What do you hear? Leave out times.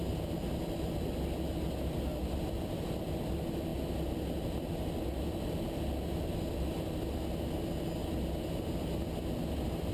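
Helicopter in level flight: a loud, steady drone of rotor and engine with constant low tones that do not change.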